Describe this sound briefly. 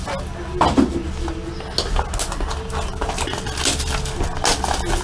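Sports-card packaging being handled and opened by hand: plastic wrapping crinkling and tearing, with scattered sharp ticks and clicks.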